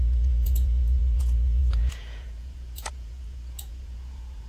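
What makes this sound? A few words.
computer mouse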